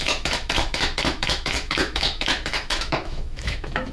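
A deck of tarot cards being shuffled by hand: a quick run of crisp card clicks, several a second, that stops shortly before the end.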